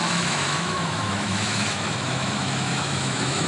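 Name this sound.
car engine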